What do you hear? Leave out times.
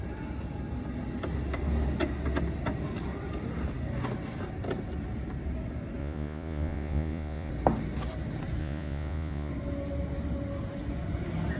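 Steady low background rumble.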